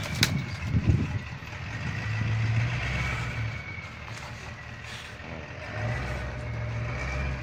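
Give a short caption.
Ford pickup's engine running at low speed while pulling a fifth-wheel travel trailer over a rocky trail, the engine note swelling in repeated throttle surges.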